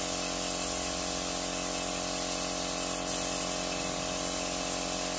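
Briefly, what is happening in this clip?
Gravity-feed air spray gun hissing as it sprays paint, with a steady hum underneath.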